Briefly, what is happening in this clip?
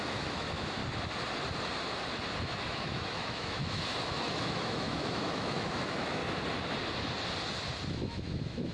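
Surf breaking and washing up a sandy beach in a steady rush, with wind buffeting the microphone.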